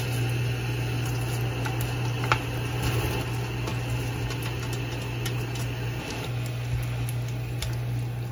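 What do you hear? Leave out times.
Liquid poured into a pot of soy-sauce marinade over a steady low hum.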